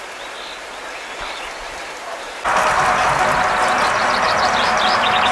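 Outdoor birdsong: faint chirps at first, then a sudden jump to a louder background hiss about halfway through, with birds singing over it, including a short, fast trill of repeated notes near the end.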